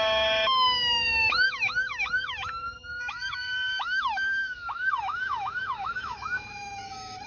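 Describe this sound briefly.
Police vehicle sirens sounding.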